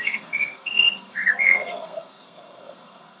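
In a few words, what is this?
bird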